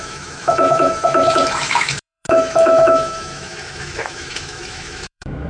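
Water running from a tap into a sink and splashing over a toothbrush being rinsed, with a ringing tone in the water noise that comes and goes in short spells. The water sound breaks off briefly twice and stops near the end, leaving a quieter background hum.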